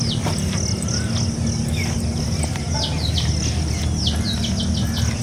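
Birds calling: a run of short, high whistled notes that each slide downward, repeated many times, over a steady high insect hiss and a low hum.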